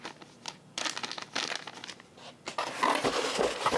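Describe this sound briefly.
Plastic packaging crinkling and fabric rustling as a new tote bag is unpacked and handled, in irregular bursts with small clicks.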